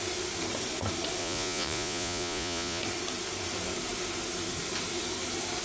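Steady low background hum with a few light knocks, the loudest about a half and one and a half seconds in, from hands folding and pressing dough on a granite worktop.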